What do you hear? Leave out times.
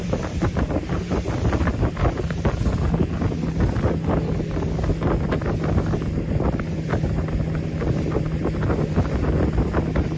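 Motorboat's motor running under way, with water rushing and splashing along the hull and wind buffeting the microphone.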